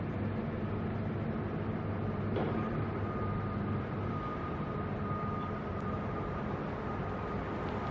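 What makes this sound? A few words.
engine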